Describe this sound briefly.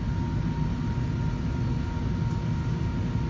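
Steady low rumble of an Airbus A380 passenger cabin, with a faint steady hum tone above it and a few short clicks.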